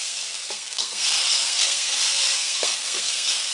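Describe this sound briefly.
Garlic, ginger and dried chilies sizzling in hot oil in a wok while a metal spatula stirs them, clicking and scraping against the pan.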